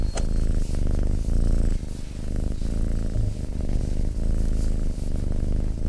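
Domestic cat purring steadily: a continuous low rumble with a fast, even pulse.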